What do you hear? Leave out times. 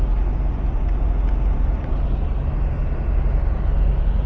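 Semi truck cruising on the highway, heard from inside the cab: a steady low drone of the diesel engine and tyre noise.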